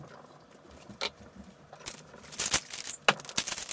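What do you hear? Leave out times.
Glassware clinking and knocking as glass lamp chimneys and jars are handled, wiped with a cloth and set down, with short scrapes of cloth on glass.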